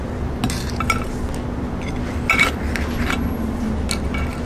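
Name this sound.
utensils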